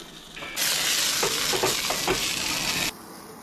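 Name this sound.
frying pan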